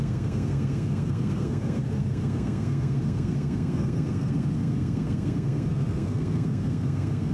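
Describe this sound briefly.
Cabin drone of an ATR 42-600's turboprop engines and propellers on final approach: a steady low hum with a faint high whine, swelling slightly late on as the power changes.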